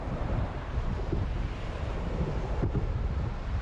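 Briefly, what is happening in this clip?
Surf breaking on a sandy beach.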